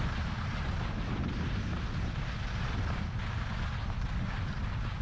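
Wind buffeting a skier's action-camera microphone at speed, a loud steady rumble, with the hiss of skis sliding over packed snow.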